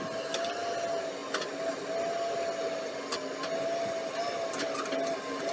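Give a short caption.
JCB backhoe loader working its backhoe arm: the engine runs steadily under load with a constant high hydraulic whine that dips slightly now and then, and scattered sharp clacks as the bucket digs into soil and stones.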